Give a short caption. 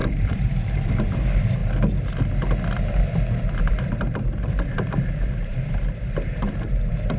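Airflow rushing over a GoPro mounted on a hang glider's wing in free flight: a loud, steady, low rumble of wind noise with many small clicks and rattles through it.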